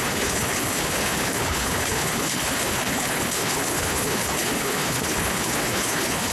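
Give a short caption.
Beef steak, mushrooms and onion slices sizzling steadily on a hot griddle pan over a portable butane stove.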